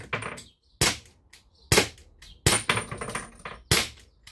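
Umarex T4E HDX 68 CO2 pistol firing .68-calibre balls, five shots about a second apart, each followed by the ball striking targets and backstop. One strike near the middle rings with a short high metallic ping.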